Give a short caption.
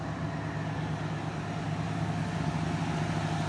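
Heavy trucks' diesel engines running close by as they move along.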